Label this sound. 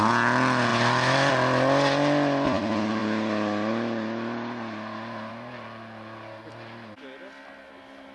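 rally car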